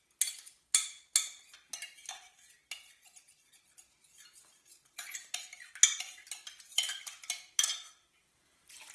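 Metal cutlery clinking and scraping against a glass jug while gravy powder and flour are stirred into liquid for a thickener. Irregular sharp clinks, with a busier stretch of quick stirring about four and a half to seven and a half seconds in.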